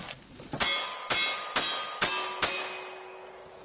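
Five single-action revolver shots about half a second apart, each followed by the ring of a steel target being hit. The ring after the last shot hangs on as a steady tone for over a second.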